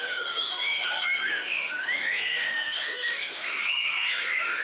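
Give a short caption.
Many white-rumped shamas singing at once: a loud, unbroken tangle of overlapping whistles, sliding notes, trills and rapid chattering.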